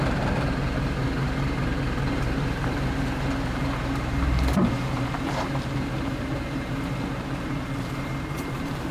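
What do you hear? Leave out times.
Isuzu NPS 4x4 truck's diesel engine running steadily under load as it crawls up a steep rocky track, slowly growing fainter.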